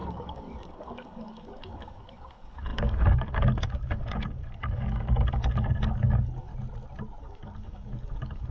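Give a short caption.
Underwater sound of a diver breathing through a scuba regulator.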